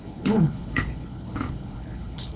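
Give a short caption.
Metal fork clicking and scraping against a ceramic plate at irregular moments while eating.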